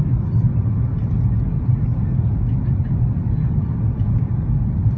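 Steady low rumble of cabin noise inside an Airbus A330-300 airliner on approach: engine and airflow noise heard through the fuselage at a constant level.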